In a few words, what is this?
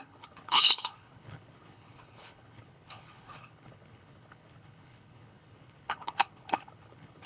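power driver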